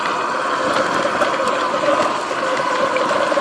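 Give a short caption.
Sur-Ron X electric dirt bike riding along a dirt trail: a steady electric motor whine that rises and falls with speed, over continuous wind and tyre noise.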